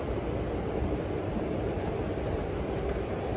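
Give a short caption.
Steady, even low rumble of city street background noise, with no distinct events.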